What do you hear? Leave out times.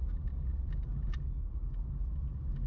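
Car on the move: a steady low rumble of engine and road noise.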